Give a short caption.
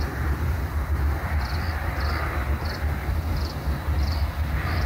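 Crickets chirping faintly in short, high chirps at uneven intervals, over a soft low rumble.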